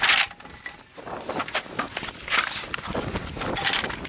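Wooden pallets knocking and scraping as they are pulled off a pile and moved across asphalt, in a few separate bursts, the loudest just after the start.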